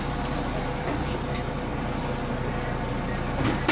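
City bus engine running steadily while floodwater sloshes across the bus floor, with a sudden loud surge of noise just before the end.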